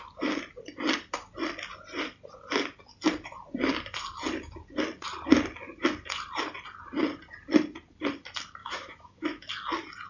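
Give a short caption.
Crushed ice being chewed.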